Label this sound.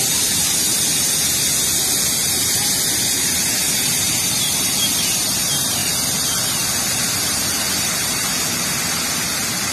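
stream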